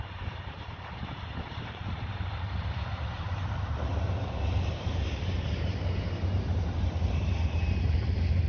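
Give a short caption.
Freight train's diesel locomotives passing.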